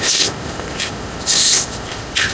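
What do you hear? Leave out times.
Small paper die-cut cards rustling and sliding against each other as they are leafed through by hand: a string of short, faint rustles with gaps between them.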